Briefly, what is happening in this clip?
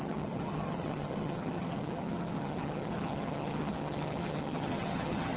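Steady low outdoor background rumble, such as distant traffic or wind, with no calls from the nestlings.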